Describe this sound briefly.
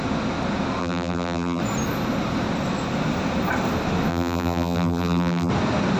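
Inside the cabin of a Solaris Urbino 18 III articulated diesel city bus under way.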